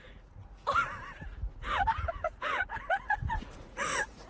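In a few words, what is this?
dog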